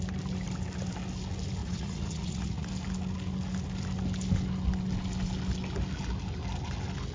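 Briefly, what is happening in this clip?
Small waves lapping and trickling over the rocks of a shallow lake shore.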